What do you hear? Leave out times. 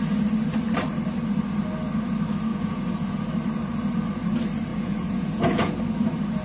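Diesel engine of a JCB 3DX backhoe loader running at a steady pace while the backhoe works, with occasional sharp clanks from the arm and bucket.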